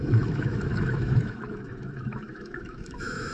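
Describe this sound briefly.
Scuba diver breathing through a regulator underwater.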